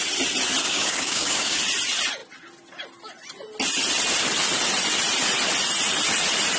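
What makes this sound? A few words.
saw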